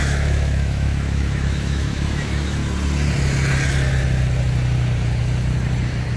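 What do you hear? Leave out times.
A motor vehicle's engine running close by.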